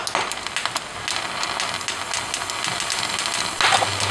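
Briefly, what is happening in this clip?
Hypophosphorous acid decomposing on a hot glass petri dish.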